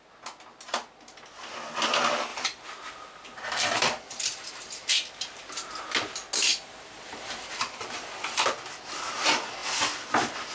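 Cardboard box being opened by hand: fingers pick and pull at the sealed top, with a run of scratches, clicks and short tearing sounds. The flaps are folded open near the end.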